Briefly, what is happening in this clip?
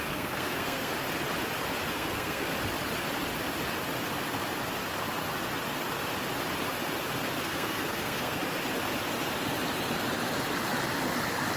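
Small stream running steadily over stones.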